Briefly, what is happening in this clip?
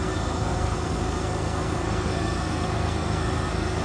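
Small engine on a mobile detailing trailer rig running steadily at idle.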